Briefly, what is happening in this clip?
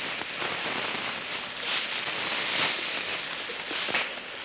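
Continuous rustling and crackling of brush and dry leaves as people push through vegetation, with many sharp snaps and clicks.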